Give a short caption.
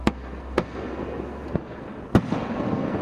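Aerial fireworks bursting.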